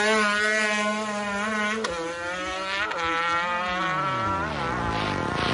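Two-stroke drag-racing motorcycle launching off the line at full throttle. Its engine note climbs sharply, then the pitch drops abruptly at each upshift as it pulls away and fades down the strip. Near the end another engine revs up and back down briefly.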